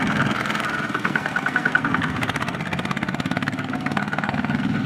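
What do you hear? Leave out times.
Single-cylinder Kubota diesel engines of two-wheel rice-hauling tractors running hard as they pull loaded trailers through mud.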